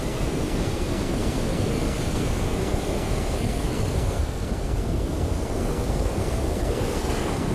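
Ocean surf breaking and washing up a sandy beach, a steady loud rush, with wind buffeting the microphone. Near the end a wave washes in close, its hiss brighter for a moment.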